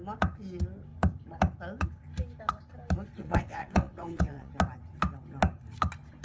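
Wooden pestle pounding chopped lemongrass in a heavy stone mortar: a steady rhythm of thuds, about two and a half strokes a second.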